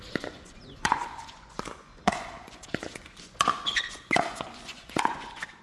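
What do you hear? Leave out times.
Pickleball paddles striking a hard plastic ball: a string of sharp pops through the rallies.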